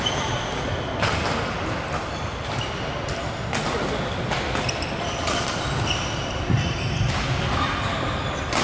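Badminton rally in play: several sharp racket strikes on the shuttlecock, a few seconds apart, the last two the loudest, over a steady background of voices.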